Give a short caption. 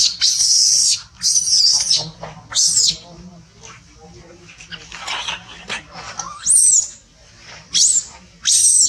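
Infant long-tailed macaque crying.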